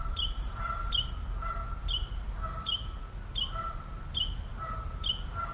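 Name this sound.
animal call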